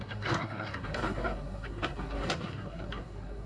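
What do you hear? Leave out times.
JCB 3DX backhoe loader's diesel engine running steadily under load while its backhoe bucket digs and scrapes through stones and soil.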